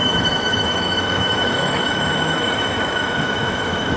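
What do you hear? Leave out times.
Suburban electric train rolling away from the platform, with a steady high-pitched wheel squeal over the rolling noise.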